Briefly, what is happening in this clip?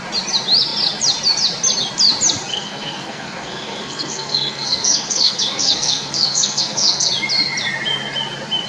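Oriental white-eye singing.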